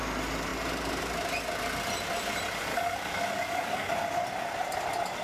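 Vehicle engine running and road noise, heard from inside a moving vehicle, with a steady hum joining in about halfway through.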